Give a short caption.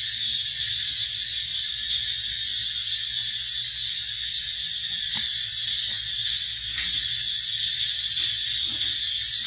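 Steady, high-pitched buzzing drone of an insect chorus, with a few faint clicks.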